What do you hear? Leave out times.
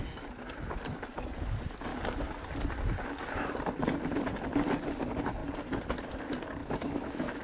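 Enduro mountain bike riding down a rough, stony dirt trail: tyres rolling and crunching over rocks, with a constant rattle of small knocks from the bike and a steady hum underneath.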